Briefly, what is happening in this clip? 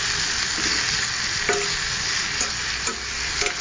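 Mixed vegetables sizzling steadily in a hot pan as they are stir-fried, with irregular scraping clacks of the spatula against the pan as the pieces are tossed.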